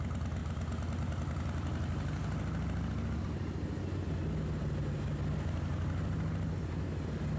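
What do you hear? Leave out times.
Harley-Davidson V-twin motorcycle engine running under way, heard from the pillion seat, its low note shifting a little with the throttle, with wind rushing over the microphone.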